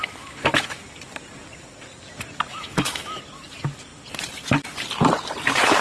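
Muddy water with small fish poured out of a plastic bucket onto a net on wet ground: a splashing gush that builds about five seconds in and is loudest near the end. A few single knocks come before it.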